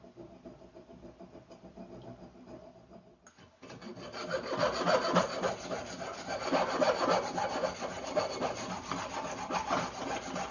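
Junior hacksaw sawing back and forth through a chrome kitchen-tap lever that has seized onto its cartridge, cutting it off. The rasping strokes start loud about three and a half seconds in, after a fainter stretch.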